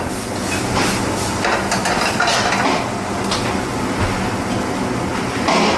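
A spatula stirs a thick bean mixture in a metal frying pan, scraping and clinking against the pan, with a louder knock about five and a half seconds in, over a steady low hum.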